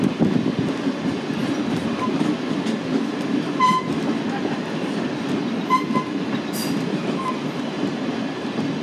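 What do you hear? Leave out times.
Steady rumble of a heritage passenger train rolling along the track, heard from on board.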